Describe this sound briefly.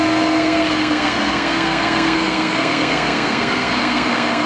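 DeWalt random orbital sander running against a white oak spindle that is turning on a Shopsmith lathe, sanding it to true up its taper.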